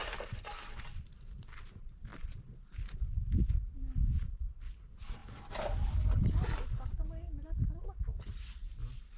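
Wet cement mortar sliding out of a metal pan onto the top of a concrete block wall, followed by scraping and light knocks as it is worked in.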